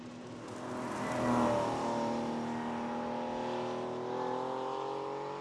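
Porsche 911 996's 3.4-litre naturally aspirated flat-six passing by with its Gundo-hacked exhaust, a bypass pipe welded between each muffler's inlet and outlet. The exhaust note swells as the car approaches, is loudest about one and a half seconds in, and climbs gently in pitch as it pulls away, then fades out near the end.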